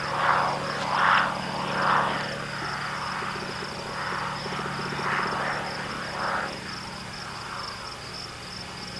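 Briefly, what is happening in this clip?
Outdoor evening insect chorus.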